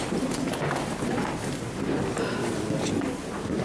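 Footsteps of several people walking on a bare rock floor: irregular hard clicks and scuffs of shoes.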